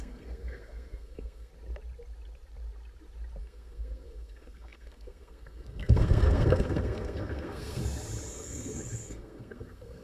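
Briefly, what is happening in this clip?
Scuba diver breathing through a regulator underwater.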